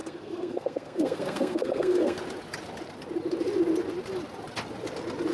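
Domestic pigeons cooing: low, wavering coos in three bouts, about one and a half seconds in, about three and a half seconds in and just before the end.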